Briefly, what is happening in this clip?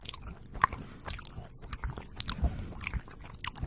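Close-miked chewing of a coconut and chocolate snack bar.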